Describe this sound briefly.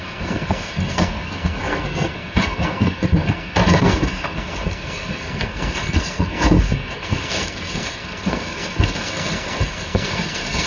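Cardboard shipping box being handled and its flaps pulled open: irregular scrapes, knocks and rubbing of cardboard.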